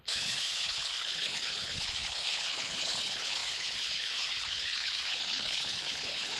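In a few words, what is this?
pressure washer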